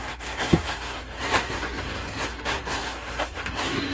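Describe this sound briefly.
Plastic Lego bricks rustling, clicking and rattling as they are handled and rummaged through in a bin, with small taps of pieces being pressed onto the build.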